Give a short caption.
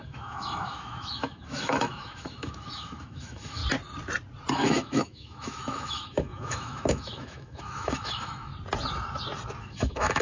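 Irregular sharp clicks and knocks, some in quick clusters.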